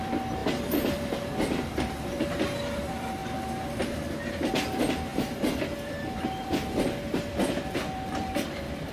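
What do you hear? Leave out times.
Passenger coaches rolling slowly past during shunting, their wheels clacking irregularly over rail joints. A steady two-tone beep alternates evenly in the background.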